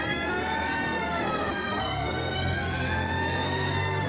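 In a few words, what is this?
police siren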